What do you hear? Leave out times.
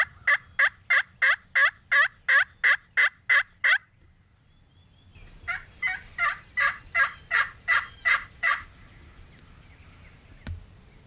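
Hen turkey yelps made on a friction (pot) call with a wooden striker.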